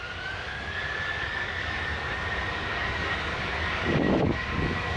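Boeing 737-800's CFM56 jet engines spooling up for the takeoff roll: a whine that rises in pitch over the first second and a half, then holds steady as the engine noise grows louder. A short, loud pitched burst cuts in about four seconds in.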